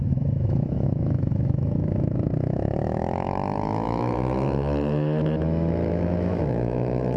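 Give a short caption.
Small single-cylinder motorcycle with an aftermarket exhaust pulling away from a stop.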